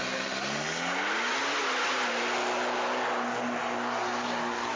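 Turbocharged diesel engine of a four-door Isuzu D-Max drag pickup launching hard down the strip: the engine note climbs steeply about a second in, then holds high as the truck pulls away, trailing heavy black smoke.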